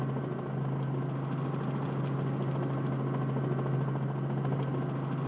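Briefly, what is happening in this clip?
Multirotor drone's motors and propellers whirring with a steady hum during flight.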